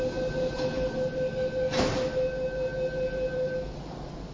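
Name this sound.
metro train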